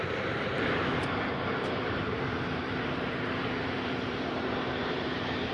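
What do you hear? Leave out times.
Embraer regional jets' turbofan engines, loud and steady throughout.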